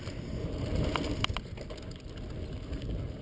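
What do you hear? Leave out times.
Mountain bike descending a dirt trail: a low rushing noise of wind on the camera microphone and tyres rolling over dirt, with scattered clicks and knocks from bumps.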